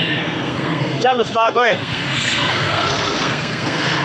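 Steady noise of busy road traffic passing: cars and motorbikes going by on a multi-lane city road.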